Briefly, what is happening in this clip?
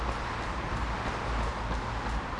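Steady city road traffic: cars running along a busy street.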